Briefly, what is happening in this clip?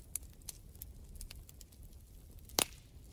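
Wood fire crackling in a fireplace: a steady low rumble of burning with scattered sharp pops.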